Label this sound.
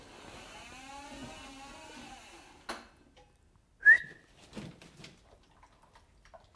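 whistle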